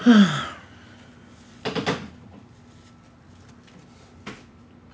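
A man's short vocal groan or sigh that falls in pitch, then a brief clatter about two seconds in and a faint click near the end.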